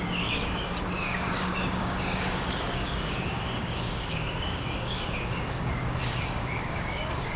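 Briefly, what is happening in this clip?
Outdoor ambience: a steady background hiss with scattered short bird chirps and a few faint clicks.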